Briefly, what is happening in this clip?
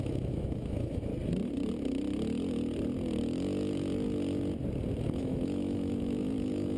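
Quad (ATV) engine running hard under load, its pitch climbing and dropping again and again with throttle and gear changes, heard close from the machine itself.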